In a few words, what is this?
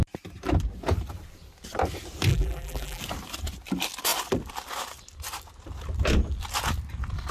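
footsteps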